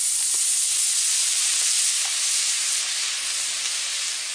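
18mm D2.3 longburn model rocket motor burning during boost: a loud, steady hiss that eases off slightly as the rocket climbs away.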